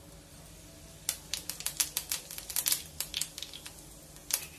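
Cumin seeds crackling in hot oil as they temper: a quick, irregular run of sharp pops starting about a second in, thinning out, with one more pop near the end. The crackle is the sign that the oil is hot enough for the tempering.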